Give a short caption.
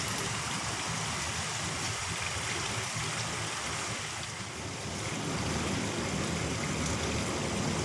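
River water rushing steadily over a low concrete weir, a continuous even splashing roar.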